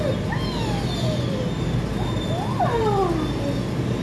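A dog whining in several drawn-out cries that rise and fall in pitch, the loudest near the end, over a steady low hum.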